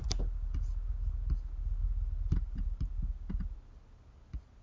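Irregular clicks from operating a computer, about nine of them: a close pair right at the start, then scattered single clicks, the last one fainter, as a slideshow is exited and the screen recording is stopped.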